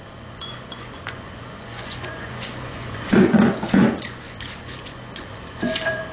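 Silicone spatula stirring chopped red onion into flaked tuna in a ceramic bowl: soft scraping against the bowl and light clicks, with two louder brief sounds a little past the middle.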